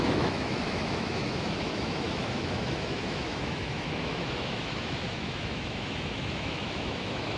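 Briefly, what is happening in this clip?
Water pouring over an open dam spillway flap gate.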